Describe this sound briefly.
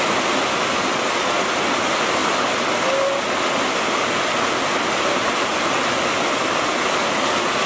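Rapids of a rocky mountain river rushing steadily over boulders, a constant, unbroken roar of white water.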